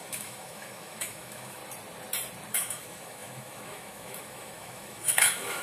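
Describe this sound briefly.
Metal spoon clinking against a steel plate of puffed-rice snack: a few sharp, separate clinks spread through.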